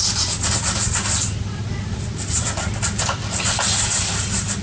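Brush scrubbing the leather of an American football in quick back-and-forth strokes: a run of strokes for about a second and a half, a short pause, then more strokes.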